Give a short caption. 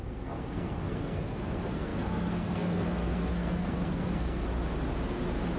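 Ferry's engines drone low with a steady hum inside the ship.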